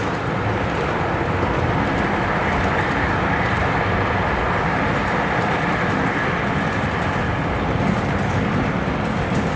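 A long model train of log wagons rolling past on the track: a steady rattle of many small metal wheels on the rails, with faint scattered ticks, ending with the brake van.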